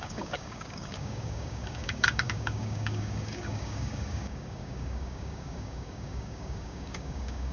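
A steady low rumble with a few light clicks from handling a cut heater hose and a pair of scissors over a plastic bucket.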